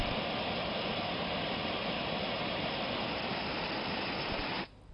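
Steady rushing hiss with no pitch or rhythm, cutting off abruptly near the end.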